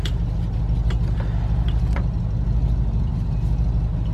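Steady low engine rumble with an even pulse, with a few light clicks of parts being handled.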